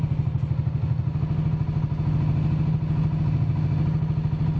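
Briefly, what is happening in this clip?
Air-cooled motorcycle engine idling steadily, with no revving.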